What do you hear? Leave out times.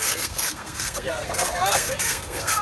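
Indistinct voices of people talking at a lower level, over a steady low background rumble.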